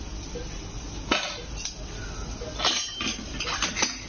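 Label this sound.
utensils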